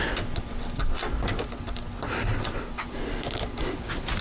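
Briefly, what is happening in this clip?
Plastic LEGO bricks clicking and tapping as they are handled and pressed onto a small truck build.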